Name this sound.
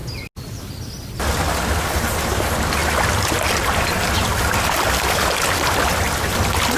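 bird, water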